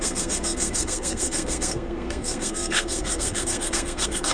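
A flat metal hand file rasping back and forth across a small piece of cured JB Water Weld epoxy putty, in quick even strokes about six a second, with a brief pause about two seconds in. This is a hardness test: the putty is hard but files.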